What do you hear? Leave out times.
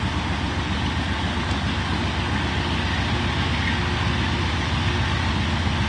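Diesel engines of a pair of CSX GE wide-cab freight locomotives running under power as they pull a train slowly ahead, a deep steady rumble growing louder as the units come closer.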